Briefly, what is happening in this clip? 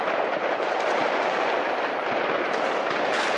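Fireworks going off in a dense barrage: many aerial shells and bangs overlapping one after another with hardly a gap, through the whole stretch.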